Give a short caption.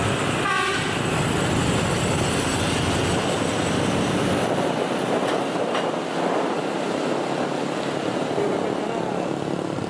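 Horn of the KAUJRL track-measurement train sounding in short blasts over a steady running noise.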